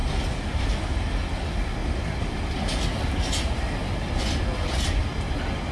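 Freight train of hopper wagons rolling past: a steady low rumble of wheels on the rails, with a few brief higher rasps about two and a half and four and a half seconds in.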